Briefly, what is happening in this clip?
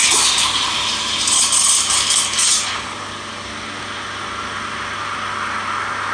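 Steam wand on an Iberital L'Anna two-group espresso machine.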